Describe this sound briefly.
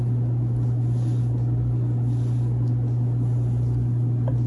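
A steady low hum, with a few faint soft rustles of wool yarn being drawn through crocheted fabric by hand.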